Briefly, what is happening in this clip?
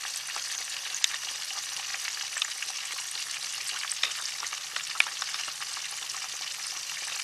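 Whole chicken deep-frying in hot oil in a metal pan.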